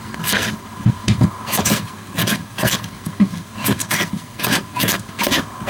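Kitchen knife cutting peeled raw potatoes on a wooden cutting board: faint, irregular taps of the blade through the potato onto the board, roughly two to three a second.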